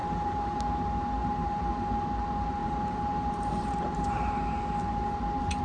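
Steady machine hum with a constant high-pitched whine, under a few faint clicks of hand crimping pliers squeezing a butt connector onto a wire.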